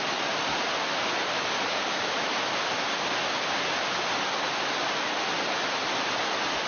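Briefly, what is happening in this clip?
Crabtree Falls, a tall waterfall, pouring down a steep rock face: a steady, unchanging hissing rush of falling water with little low rumble.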